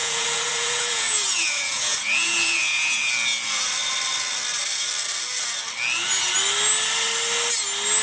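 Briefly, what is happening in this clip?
Dremel rotary tool cutting into a Saturn's plastic intake manifold, its motor whine sagging in pitch each time the bit bites into the plastic and climbing back as it is eased off, over and over. It is cutting away the split section of the plastic manifold behind the coolant hose to repair a water leak.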